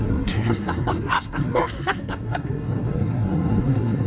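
Steady airliner cabin drone in flight, a deep, even rush of engine and air noise. A voice talks faintly for a couple of seconds near the start.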